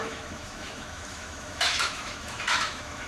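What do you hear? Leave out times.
Dishes and cutlery clinking and clattering irregularly as they are washed by hand in a kitchen sink.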